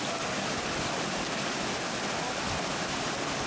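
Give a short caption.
Shallow creek water running steadily.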